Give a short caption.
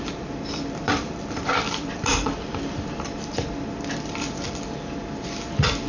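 Kitchen knife cutting pork fillet on a wooden chopping board: scattered sharp knocks of the blade meeting the board, some in quick groups.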